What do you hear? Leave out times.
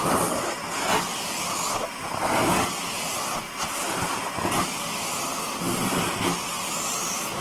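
Vacuum cleaners running steadily across three clips.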